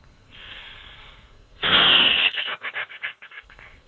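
Breath into a call participant's microphone: a soft breath, then a louder, sharp exhale about two seconds in, followed by a quick run of small clicks.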